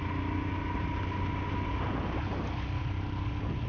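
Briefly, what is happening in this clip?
Royal Enfield Himalayan's 411 cc single-cylinder engine running steadily while riding, with wind rush and tyre noise on a wet, rough gravel road.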